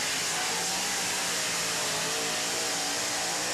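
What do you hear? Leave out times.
Supercharged engine of a two-wheel-drive pulling truck at full throttle, dragging a weight-transfer sled. The engine note wavers up and down.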